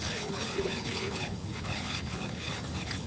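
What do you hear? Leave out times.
Metal ladle stirring and scraping around a stainless steel wok in repeated strokes, over the steady sizzle of a tuslob buwa sauce mixture frying in oil.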